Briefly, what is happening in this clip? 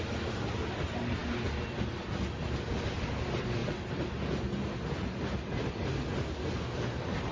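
Freight cars of a mixed train (covered hoppers, boxcars and tank cars) rolling past close by. Their steel wheels clack over the rail joints under a steady, loud rolling noise.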